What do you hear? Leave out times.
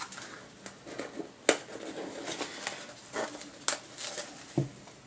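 Thin plastic comic display sleeves and small plastic snap pegs being handled during assembly: scattered light taps, clicks and crinkles.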